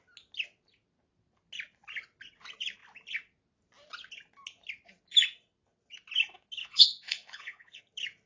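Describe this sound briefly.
Pet budgerigars chattering: a continuous stream of short chirps and warbles.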